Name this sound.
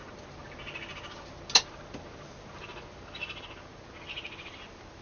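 raccoon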